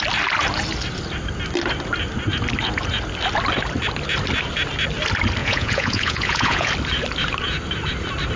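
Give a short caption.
Hands digging and scooping through wet mud and shallow water.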